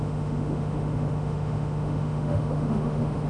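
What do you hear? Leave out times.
Steady electrical mains hum and buzz, made of several constant tones over faint background noise.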